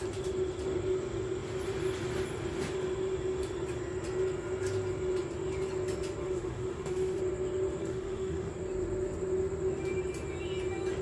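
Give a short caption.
Electric arc welding on steel bars: a steady buzzing hum with crackle from the arc.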